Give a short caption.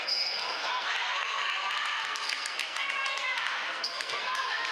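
Sounds of an indoor basketball game: the ball bouncing on the court, short high sneaker squeaks, and players and spectators calling and shouting, all echoing in a large sports hall.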